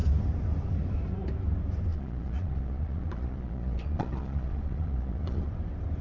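Tennis rally: several sharp pops of rackets striking the ball, about a second or so apart, the loudest a little past halfway. A steady low rumble of wind on the microphone runs underneath.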